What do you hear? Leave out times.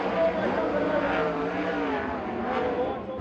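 A pack of winged sprint cars racing on a dirt oval, their V8 engines running hard together with pitches that rise and fall as the drivers get on and off the throttle.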